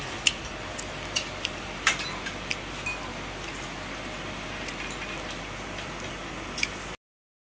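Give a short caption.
Chopsticks and spoons clicking against ceramic bowls a few times over a steady low room hum, with no talk.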